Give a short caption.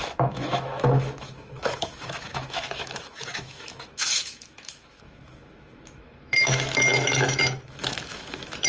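Tabletop sounds of making iced tea: a string of clinks and knocks from a tall glass of ice cubes and a ceramic mug, with the rustle of a tea-bag sachet and liquid sounds. Two longer noisy stretches stand out.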